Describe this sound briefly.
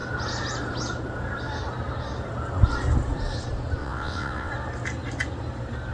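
Wild birds chirping and calling in short high notes and falling glides over a steady low background rumble.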